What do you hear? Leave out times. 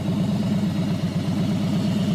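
Harley-Davidson Fat Boy's air-cooled V-twin idling steadily, a rapid even train of exhaust pulses with no revving.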